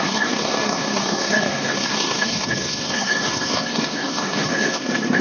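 A delman horse's hooves clip-clopping on asphalt as it pulls the cart, with motor traffic passing.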